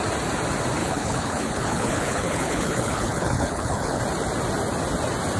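Fast mountain river rushing over boulders, a steady, loud sound of white water.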